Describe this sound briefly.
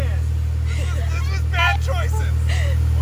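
Jeep engine idling steadily, a low even hum, with faint voices talking in the background.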